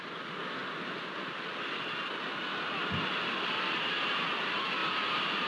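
A steady hiss-like noise with no tune or words, slowly growing louder, with one brief low thump about three seconds in.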